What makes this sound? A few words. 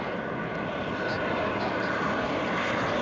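jet aircraft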